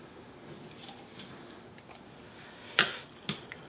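Clear plastic ruler set down on the taped drawing paper over the plexiglass: a sharp tap about three seconds in and a lighter one half a second later.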